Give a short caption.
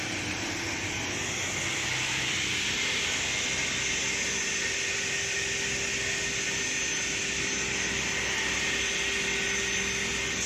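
Sliding table panel saw cutting lengthwise through a wood-grain board at a 45-degree blade tilt.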